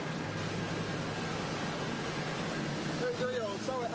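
Steady street noise from traffic and a stopped vehicle, with a low hum underneath. A person's voice starts about three seconds in.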